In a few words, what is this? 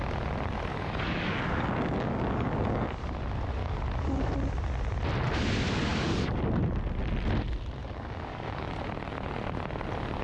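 wind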